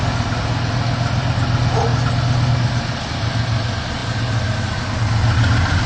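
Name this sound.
locomotive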